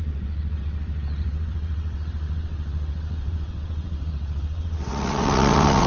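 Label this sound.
engine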